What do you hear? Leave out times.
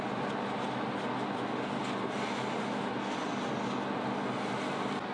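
Steady machine drone with a low hum.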